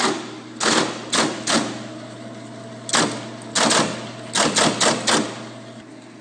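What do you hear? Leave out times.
IBM 026 keypunch punching a card as its keys are struck.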